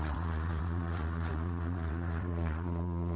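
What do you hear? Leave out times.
Maddox Jets 260-pound-thrust Dragon valveless pulsejet running under power on a moving four-wheeler, a loud, steady, deep buzzing drone.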